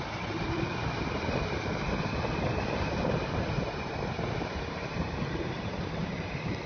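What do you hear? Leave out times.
Kubota M6040SU tractor's diesel engine running steadily under load while its rotary tiller churns through a flooded paddy, growing slightly fainter as the tractor moves away.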